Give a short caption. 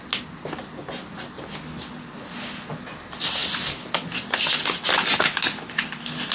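A sheet of paper being folded and creased by hand, with intermittent crinkling and rustling.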